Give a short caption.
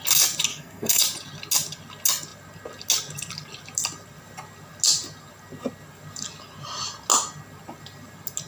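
Close-up eating sounds of a person eating noodles: a string of short wet clicks, lip smacks and chewing.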